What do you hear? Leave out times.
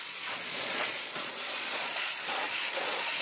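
High-pressure washer jet spraying water onto a car's wheel, tyre and wheel arch: a loud, steady hiss of spray.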